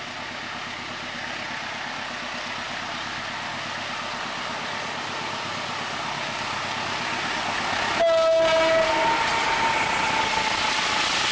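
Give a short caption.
Diesel locomotive hauling a fuel tank train, its engine growing steadily louder as it approaches.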